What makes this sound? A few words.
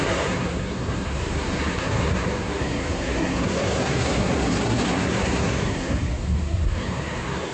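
ocean waves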